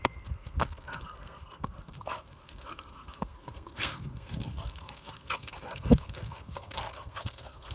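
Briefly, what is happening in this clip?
A dog moving about on tarmac with a tennis ball: irregular clicks, taps and scuffs of its claws and the ball on the hard surface.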